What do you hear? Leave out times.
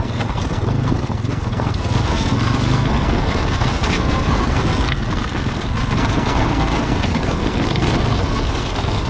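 Dirt bike engine running steadily at low revs while the bike rolls over a rocky trail, with the chassis rattling over stones, heard from a rider-mounted camera.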